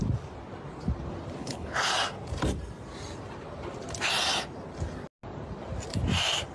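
Frightened kittens hissing three times, short breathy hisses about two seconds apart, a defensive warning.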